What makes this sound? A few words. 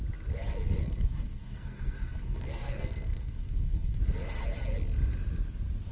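fishing reel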